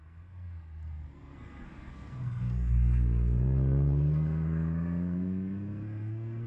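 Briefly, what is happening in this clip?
Ford Fiesta ST mk8's 200 hp turbocharged three-cylinder engine, breathing through a modified exhaust, approaches and accelerates hard out of a hairpin. The note grows louder and climbs steadily in pitch.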